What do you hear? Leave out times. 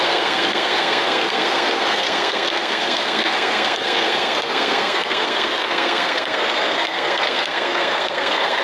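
Mixer machinery on a Western Star 4900XD feed truck running: a steady, dense metallic rattle and clatter.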